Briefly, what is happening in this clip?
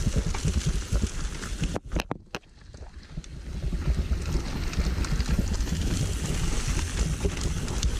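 Trek Remedy mountain bike riding fast down a dirt forest trail: steady rumble and rattle of tyres and frame over the ground, with wind buffeting the camera microphone.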